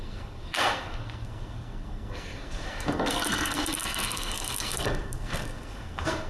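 A bathroom sink tap runs for about two seconds, starting about three seconds in, as hands are rinsed, then is shut off. Earlier, about half a second in, there is one sharp knock as a phone is put down on the counter, the loudest sound here.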